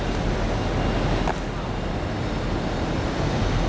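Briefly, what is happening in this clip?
Steady outdoor background noise, a low rumble with an even hiss.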